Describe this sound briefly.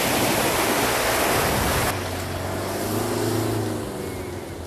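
Mitsubishi Triton 4WD ute ploughing through a muddy bog hole.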